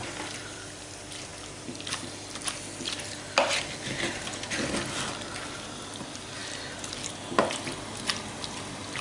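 Wooden spoon stirring a thick chunky chilli of chopped tomatoes, peppers, onion and Quorn in an electric pressure cooker's inner pot: continuous wet scraping with irregular sharper knocks of the spoon against the pot, two of them louder, a little over a third of the way in and about three-quarters through.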